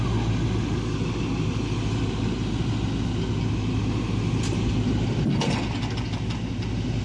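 A truck engine idles steadily under the whole stretch. A loud, sharp knock lands twice in quick succession about five seconds in.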